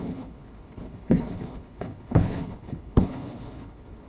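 Hand embroidery: a needle pierces the taut fabric in an embroidery hoop with a sharp tick, followed each time by the short rasp of embroidery floss being drawn through. This happens four times.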